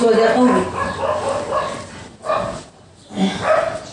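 A person's voice speaking in short phrases, trailing off into a brief pause about three seconds in.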